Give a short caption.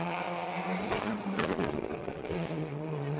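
Rally car engines on a tarmac special stage: a car brakes into a hairpin and accelerates hard away, its revs climbing and dropping through repeated gear changes, with sharp cracks from the engine among the shifts.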